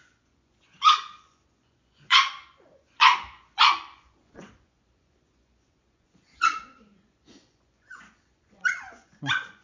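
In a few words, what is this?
dog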